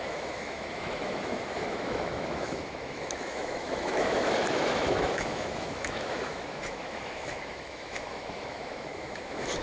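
Sea waves washing and surging against shoreline rocks, the wash swelling about three and a half seconds in, with faint scattered clicks over it.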